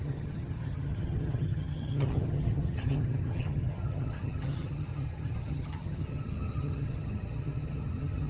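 Passenger train running along the rails, heard from inside the carriage: a steady low rumble that swells for a second or two about two seconds in, with faint light ticks above it.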